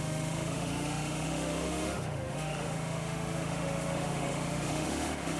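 Motorcycle engine running hard as the bike accelerates, its revs climbing and dipping briefly twice, about two and four and a half seconds in, as at gear changes.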